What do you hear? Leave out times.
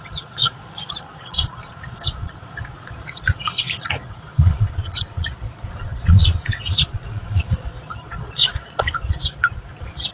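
Shallow flowing water, with scattered small drips and trickles.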